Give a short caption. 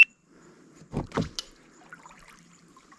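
Water splashing and sloshing in irregular bursts.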